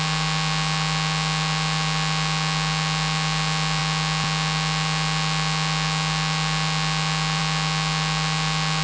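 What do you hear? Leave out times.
Steady electrical hum with hiss, one low tone strongest over many fainter steady tones.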